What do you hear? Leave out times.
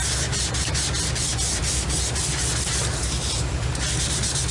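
Foam stamping sponge dabbing and rubbing ink onto cardstock and scrap paper: a faint, fast run of soft scratchy strokes, blending the ink into a smooth sponged background.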